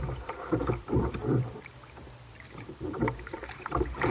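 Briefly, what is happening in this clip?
Water slapping and sloshing against a Hobie Revolution 16 kayak's plastic hull, with irregular knocks and thumps on the hull.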